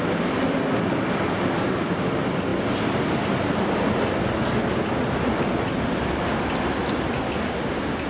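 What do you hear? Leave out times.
Airbus A340 airliner climbing out after takeoff, its four jet engines giving a steady roar.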